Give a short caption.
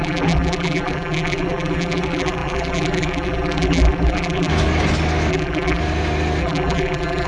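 John Deere 1025R compact tractor's three-cylinder diesel engine running at a steady, unchanging speed.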